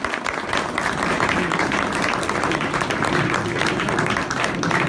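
A small standing crowd applauding: many hands clapping densely and at an even level.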